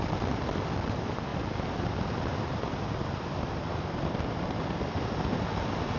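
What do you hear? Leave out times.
Steady rush of wind on the microphone of a camera riding a moving vehicle at road speed, with the vehicle's running noise underneath.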